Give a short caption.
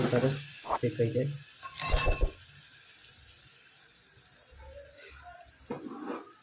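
A metal spoon stirring and scraping a spice masala of tomatoes, garlic and chillies frying in oil in an aluminium pot, the contents sizzling.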